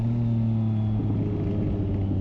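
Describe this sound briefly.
Yamaha MT-09 three-cylinder engine through an aftermarket Austin Racing exhaust, ridden in traffic.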